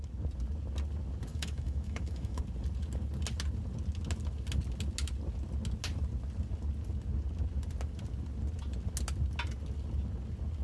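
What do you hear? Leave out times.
Wood fire crackling in a fireplace.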